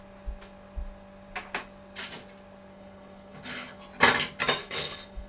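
Dishes and cutlery being handled in a kitchen: scattered clinks and knocks, then a louder run of clatter a little past the middle. A faint steady hum runs underneath.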